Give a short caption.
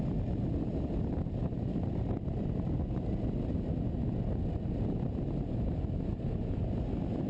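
Cruiser motorcycle's engine running steadily while riding along at road speed, with wind rushing over the microphone.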